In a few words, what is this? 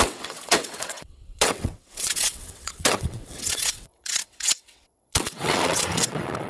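shotgun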